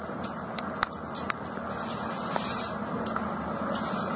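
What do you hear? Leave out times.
EMD GP38 diesel switcher locomotive running slowly with a steady low engine hum, with sharp raindrop ticks scattered throughout and three short bursts of hiss.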